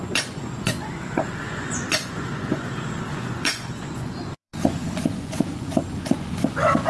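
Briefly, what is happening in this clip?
Cleaver chopping garlic on a round wooden chopping board: a few single knocks.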